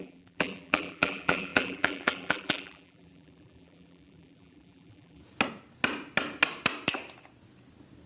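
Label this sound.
hammer and chisel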